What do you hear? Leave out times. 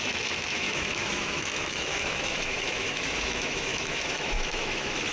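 Model railway wagons rolling along the track, heard from a small camera riding on the train.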